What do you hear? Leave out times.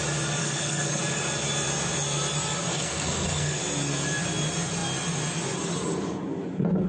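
Homemade table saw running and cutting plywood: a steady motor hum with blade noise.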